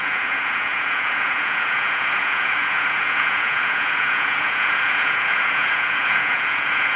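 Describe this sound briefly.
Steady rush of wind and road noise from a KTM Duke 125 motorcycle cruising at an even speed, with its single-cylinder engine running faintly underneath at steady revs.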